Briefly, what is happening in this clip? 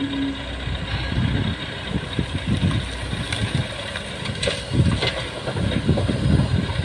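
Diesel engines of a SANY hydraulic excavator and a six-wheel dump truck running steadily, broken by several loud bursts of clatter as coal is dumped from the excavator bucket into the truck's steel bed.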